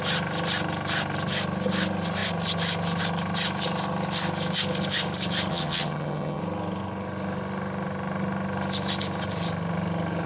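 Washing machine spin dryer (spinner) running with a steady hum, while a bar of soap is rubbed on a stained cloth garment in quick strokes, several a second. The scrubbing stops about six seconds in, with a few more strokes later, and the spinner keeps humming.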